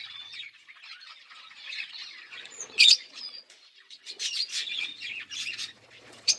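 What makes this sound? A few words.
lovebird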